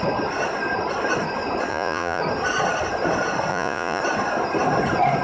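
Tobu Railway local electric train running along the track, heard from the driver's cab: steady rolling noise of wheels on rails with a steady high whine over it, and a brief louder knock about five seconds in.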